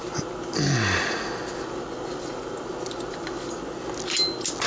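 Small metallic clicks and rattles as a sight-pusher tool and a Glock 17 slide are handled, with a cluster of sharp clicks near the end. About a second in comes a brief low hum that falls in pitch, the loudest sound here.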